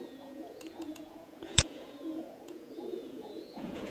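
One sharp computer mouse click a little under two seconds in, over faint low bird cooing in the background.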